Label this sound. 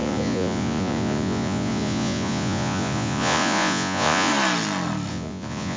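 motorcycle engine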